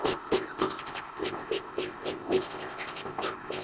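Bare feet of several dancers slapping, thudding and scuffing on a stage floor, in quick irregular steps, over a faint steady hum.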